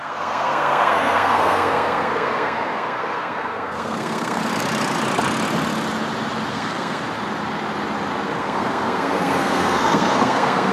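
Road traffic noise: a steady rush of passing cars that swells near the start and again near the end.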